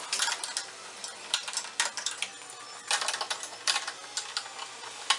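Irregular bursts of quick, sharp metallic clicking and clinking, from hand tools and hardware being handled.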